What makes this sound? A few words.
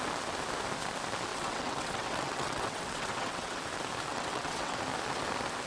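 rain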